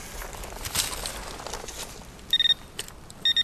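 Handheld metal-detecting pinpointer beeping in a dug hole: a short high beep about two and a half seconds in, then a rapid run of beeps near the end as the probe closes on a buried metal target, a Civil War bullet. Before the beeps there is faint scraping of soil with one knock about a second in.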